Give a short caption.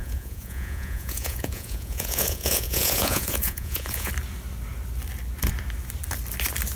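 Packing tape on a cardboard shipping box being slit with a folding knife and torn apart, with scattered small crackles and scrapes.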